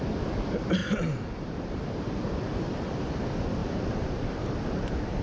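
Steady rush of river water pouring through rapids below a low dam. A brief vocal sound about half a second in.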